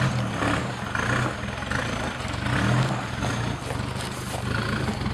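Engine of a lifted 4x4 pickup working at low speed as the truck crawls over rocks up a steep rut, its note swelling in short blips of throttle about three times.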